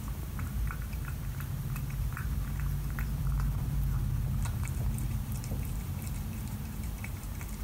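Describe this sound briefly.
A cat chewing and eating cat food from a stainless steel bowl: faint, irregular small clicks and smacks of its mouth.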